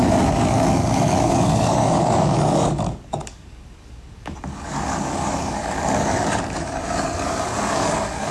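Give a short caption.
Fingernails scraping across a chalkboard in long grating strokes.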